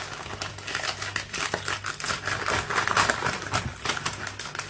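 Paper Subway bags crinkling and rustling as they are handled and opened, with many small crackles, loudest about three seconds in.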